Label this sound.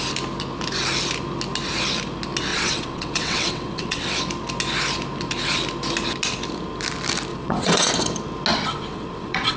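vegetable peeler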